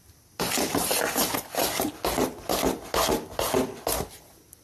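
Metal spoon stirring thick semolina-and-flour malpua batter in a metal bowl: wet scraping and slapping strokes, two to three a second, starting about half a second in and stopping about four seconds in.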